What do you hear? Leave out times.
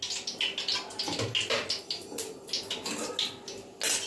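A steel spoon clinking and scraping against a large aluminium kadai as ghee melts in it, over a steady hiss.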